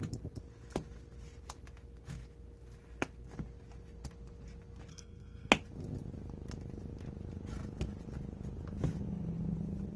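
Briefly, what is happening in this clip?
Small hand cutters clicking and snapping as they cut into the hard plastic housing of an Xbox 360 power supply's DC connector plug.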